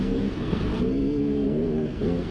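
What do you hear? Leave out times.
Dirt bike engine running under way on a trail, close to the microphone, its pitch repeatedly rising and falling with the throttle, with brief drops in level a few times.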